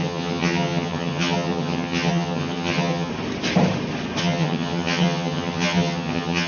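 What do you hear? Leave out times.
CHZ-500 plastic-bag-making machine running in production.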